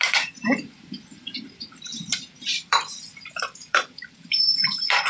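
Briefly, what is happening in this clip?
A metal ladle stirring thick onion gravy in a large metal kadhai: irregular scraping and clinking against the pan with wet squelching of the sauce, in uneven strokes with short pauses.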